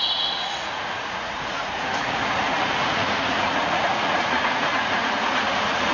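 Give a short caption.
KiHa 40 diesel railcar pulling away from a station platform.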